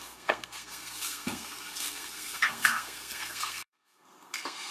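Kitchen clatter: dishes and utensils clinking over a steady rushing, water-like noise. It cuts off suddenly a little under four seconds in, then resumes about half a second later.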